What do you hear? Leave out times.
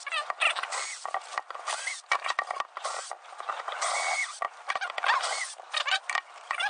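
Cordless drill boring out the rivets of a die-cast metal housing: the motor whines and the bit grinds on metal, its pitch wavering up and down.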